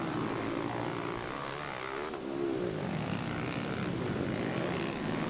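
Motocross bike engines revving on the track, their pitch rising and falling as the riders go on and off the throttle.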